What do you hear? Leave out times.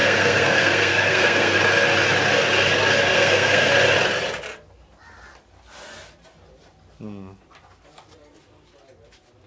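Motor-driven chowmein noodle cutting machine running, a loud, steady mechanical whir over a low hum as the dough sheet is cut into strands.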